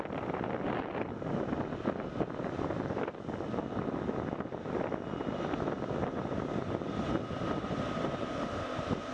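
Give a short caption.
Boeing 777-200F freighter's twin GE90 turbofan engines at takeoff power on the runway.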